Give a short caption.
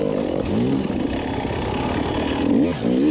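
Dirt bike engine running at low, uneven revs, the throttle opened and closed again and again while the bike crawls over rocks.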